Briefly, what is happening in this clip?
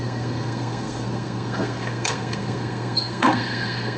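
Handling noise.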